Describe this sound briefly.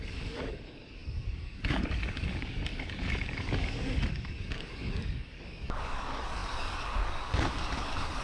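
Mountain bike ridden fast on a wet, muddy forest trail: tyres rolling over the dirt and wind rushing over the camera microphone, with knocks and rattles from the bike over bumps and landings.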